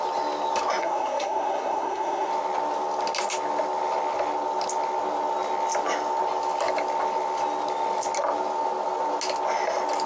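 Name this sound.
hole saw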